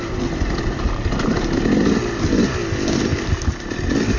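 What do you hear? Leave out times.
Yamaha 250 two-stroke dirt bike engine revving up and down as the bike climbs a rutted, rocky trail, with the bike rattling over the bumps.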